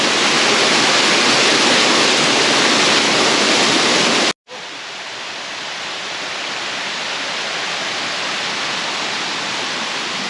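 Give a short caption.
Steady rushing of water falling down a cascade of the Ripaljka waterfall on the Gradašnica river.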